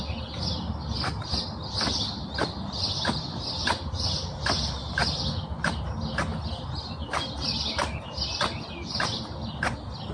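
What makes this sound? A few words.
pruning shears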